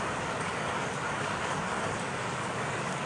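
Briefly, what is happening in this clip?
Steady hiss of falling rain.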